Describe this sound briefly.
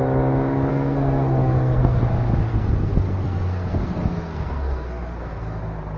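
Inflatable boat's outboard motor running under way.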